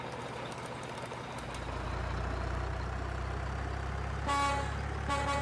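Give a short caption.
Truck engine running steadily, sounded over toy trucks.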